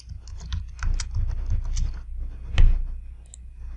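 Typing on a computer keyboard and clicking: a run of quick, uneven keystrokes, with one louder click a little before three seconds in.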